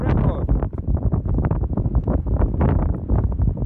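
Wind buffeting the camera's microphone in gusts, loud and uneven.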